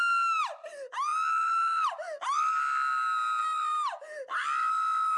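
A person screaming in four long, high-pitched held screams, each dropping in pitch as it breaks off; the last cuts off suddenly near the end.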